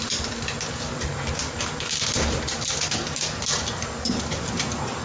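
Covered stainless-steel pot of macaroni soup boiling on a gas burner, giving irregular light ticks and pops.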